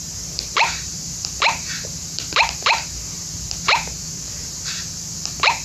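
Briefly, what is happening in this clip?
Keypad tones of a Texet TM-414 flip phone.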